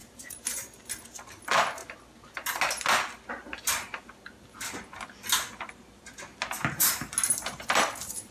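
Metal wire dog crate rattling and clinking in irregular bursts as a corgi puppy jumps and scrambles against it. The loudest rattles come about one and a half and two and a half seconds in and again near the end.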